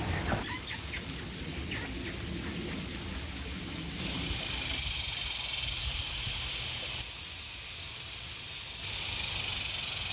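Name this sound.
insects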